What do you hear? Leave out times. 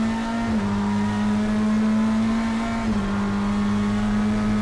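Chevrolet BTCC touring car's turbocharged four-cylinder engine heard from inside the cockpit, running hard near the top of its rev range under full throttle.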